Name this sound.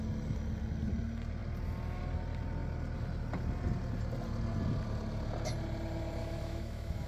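track loader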